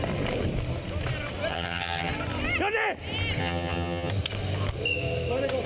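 Players' shouts on a street hockey rink, with one loud shout about three seconds in. Underneath is a steady rumble of wind and movement noise on a helmet-mounted camera as the player moves.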